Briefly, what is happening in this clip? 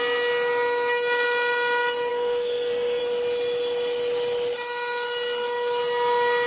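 High-speed milling spindle of a CNC wood lathe running with a steady, high-pitched whine, with a rougher cutting sound from the bit on the wood over it.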